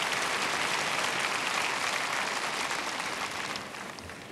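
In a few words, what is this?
audience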